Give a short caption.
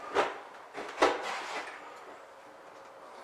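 Irregular clicks, knocks and scuffs of hands and knees working on an acrylic shower pan, with a few sharp clicks standing out.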